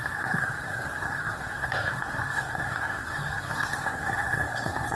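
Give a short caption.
Hot oil sizzling faintly around a sausage roll frying in a pot, with scattered small crackles and pops.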